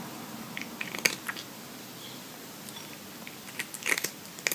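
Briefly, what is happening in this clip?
Cat eating Sheba Oral Care dry kibble: scattered quiet crunches and clicks of chewing, spaced irregularly, some in quick clusters.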